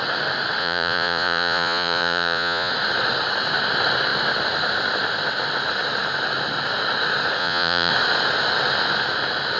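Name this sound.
torch flame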